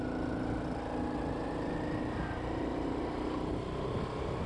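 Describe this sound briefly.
Motorbike ride in street traffic: the bike's engine running under wind noise.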